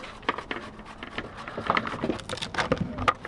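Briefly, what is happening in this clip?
A courgette being rubbed quickly up and down a flat stainless steel hand grater over a plastic bowl.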